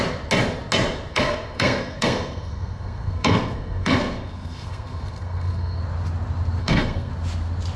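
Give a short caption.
Hammer striking vice grips clamped onto a worn upper ball joint, knocking it out of the control arm; the joint is so loose it comes out without a press.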